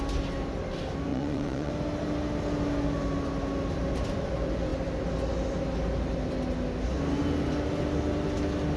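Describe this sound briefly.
Volvo B7TL double-decker bus under way, heard from inside the saloon: a deep diesel rumble with a steady whine from the engine's cooling fan.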